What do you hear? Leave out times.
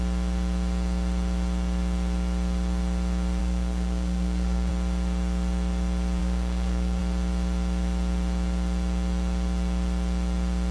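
Steady electrical mains hum with a buzzing row of higher overtones, unchanging throughout, with no other sound above it.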